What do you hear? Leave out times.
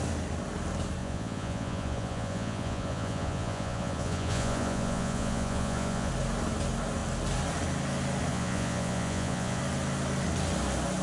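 Small 6.5 hp engine of a home-built horizontal longtail boat motor running while the newly fitted throttle is tested, its revs rising and falling several times.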